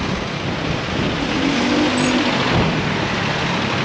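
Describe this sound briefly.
Road traffic: motor vehicle engines running close by, their pitch rising and falling as vehicles speed up and slow down.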